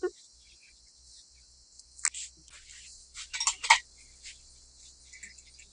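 A domestic cat gives a brief chirp right at the start. Scattered light clicks and rustles follow, the loudest a quick cluster about four seconds in, over a faint steady hiss.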